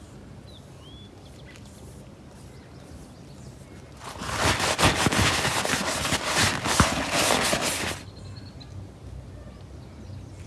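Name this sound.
wood rubbing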